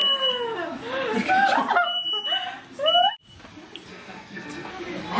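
Household smoke alarm beeping: a high steady tone, three beeps of under a second each in the first half, over people laughing. It is a false alarm with no fire.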